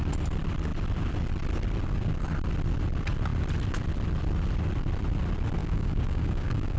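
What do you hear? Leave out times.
Loud, steady rumbling and hissing noise from a faulty microphone, heaviest in the low end.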